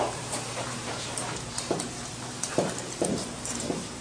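Dry-erase marker writing on a whiteboard: a few short, sharp taps and strokes in the second half.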